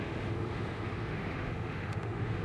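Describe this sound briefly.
Piston engine of a small vintage propeller airplane flying overhead, a steady drone.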